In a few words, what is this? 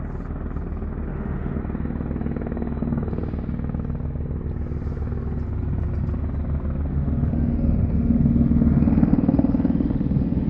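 helicopter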